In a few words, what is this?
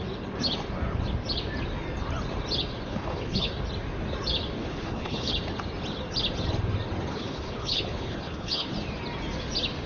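bird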